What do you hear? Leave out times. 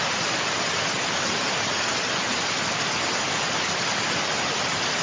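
Waterfall: a steady, unbroken rush of falling water, even and hissy with no changes.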